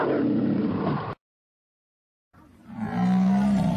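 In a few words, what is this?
big cat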